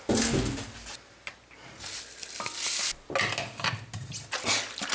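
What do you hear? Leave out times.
Indoor handling noises: a run of irregular clicks and knocks.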